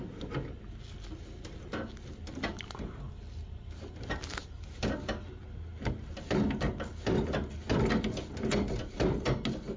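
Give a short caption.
Pliers working a corroded brass plug fitting loose from the boiler's water fittings.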